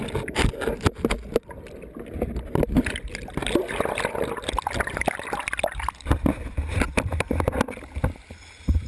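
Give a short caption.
Shore surf churning and washing over a GoPro in its sealed dive housing at the waterline: muffled rushing water with many knocks and bubbling.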